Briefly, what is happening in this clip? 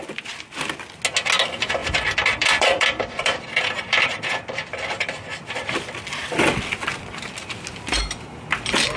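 Irregular clinks, taps and scrapes of metal parts being handled as an aluminium radiator mounting bracket is held against the car's steel radiator support and a bolt is driven through it with a hand socket driver.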